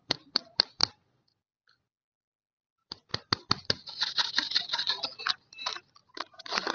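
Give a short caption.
Lollipop wrapper being crinkled and peeled off by hand.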